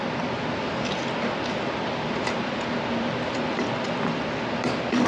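Light clicks and taps of a roof rack load bar being slid through its load bar clamps, with a sharper knock near the end, over a steady hiss.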